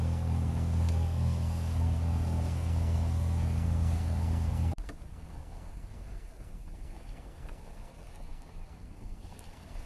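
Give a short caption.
Boat outboard motor running steadily with water washing past the hull.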